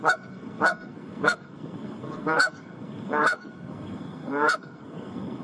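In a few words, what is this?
goose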